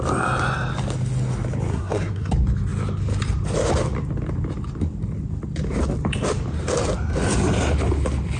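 Heavy canvas and leather tool bag being handled and shifted on a wooden workbench: irregular rustling and scraping with a few light knocks against the bench.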